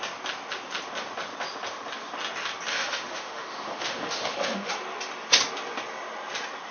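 A sponge dabbing and scrubbing acrylic paint onto a painting board on an easel: a quick, uneven run of soft taps and scrapes, with one sharper knock about five and a half seconds in.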